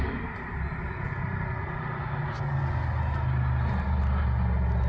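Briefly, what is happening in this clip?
BMW E46 with a swapped-in Toyota 3UZ V8 engine approaching, its engine running and growing louder as it nears.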